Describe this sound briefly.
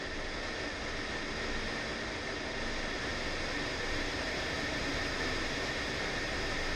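Steady rush of wind and road noise on a camera mounted on the outside of a Honda Civic with a B18C4 1.8 VTi engine driving fast on a race track, the car's engine running underneath.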